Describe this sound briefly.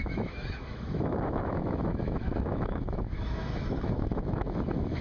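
Wind buffeting the camera microphone over the steady noise of passing street traffic.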